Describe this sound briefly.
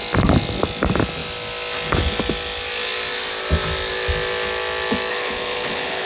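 Electric dog clippers with a number 5 blade running with a steady hum, and scattered short knocks from handling.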